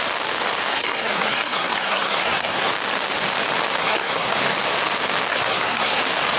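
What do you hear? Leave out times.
Heavy rain pouring steadily onto a flooded street, an even, unbroken hiss with no let-up.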